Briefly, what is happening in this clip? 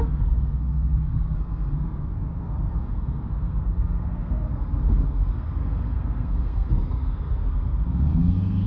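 Steady low rumble of a stationary vehicle's engine idling, heard from inside the cab.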